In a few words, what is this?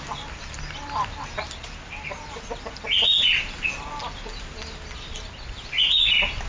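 animal call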